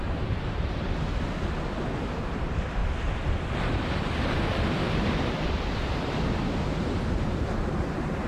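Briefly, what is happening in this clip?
Small surf breaking and washing up a sandy beach.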